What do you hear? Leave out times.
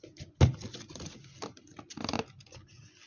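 Cardboard headphone box being opened and its paper inserts handled: irregular scraping, rustling and tapping of card and paper.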